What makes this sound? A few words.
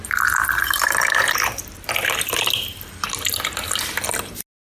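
liquid pouring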